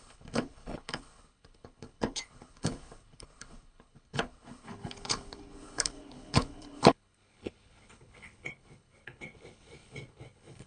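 A handheld scraper blade scraping caked dirt off the metal parts of an old potato slicer, in short irregular strokes, with a sharp click about six and a half seconds in. After that only faint scratching and light taps.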